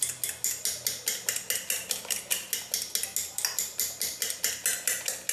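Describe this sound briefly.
A fork beating eggs in a plate.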